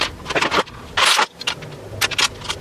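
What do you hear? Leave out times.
Steel tool cart panels and loose bolts clattering and scraping during assembly. It is a dense, uneven run of knocks and rattles.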